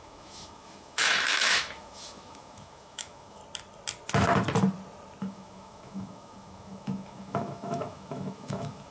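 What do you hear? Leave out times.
Plastic K'nex construction pieces clicking and snapping as they are handled and pressed together, in scattered small clicks with a few louder snaps and rattles.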